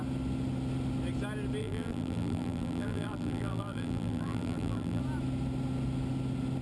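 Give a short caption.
Propeller engine of a small high-wing plane droning steadily inside the cabin during the climb.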